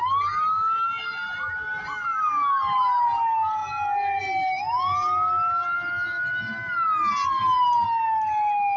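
Sheriff's patrol car siren sounding a slow wail. The pitch climbs for about two seconds, then slides back down over the next two to three seconds, twice over.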